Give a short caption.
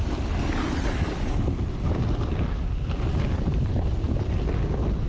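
Wind buffeting an action camera's microphone during a fast e-mountain-bike descent, with the continuous rumble and rattle of the bike over rough trail.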